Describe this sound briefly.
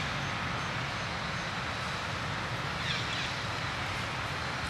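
Steady outdoor background noise with a low rumble.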